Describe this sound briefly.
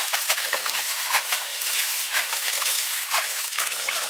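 Water running from an outdoor tap and splashing into a basin of fiddlehead fern greens as they are washed by hand.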